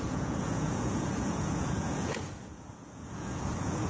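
A golf iron strikes a ball off the turf in a full swing: one sharp click a little over two seconds in, over a steady low background rumble.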